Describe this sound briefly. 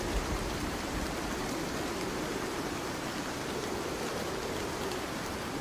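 Steady heavy rain.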